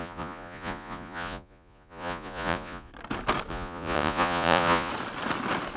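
Paper charcoal sack rustling and crinkling, then lumps of charcoal clattering and tumbling into a small grill as the sack is tipped out, busiest and loudest about four to five seconds in.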